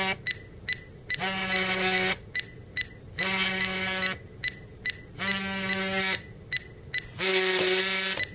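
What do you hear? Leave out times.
A mobile phone vibrating on a wooden chair seat.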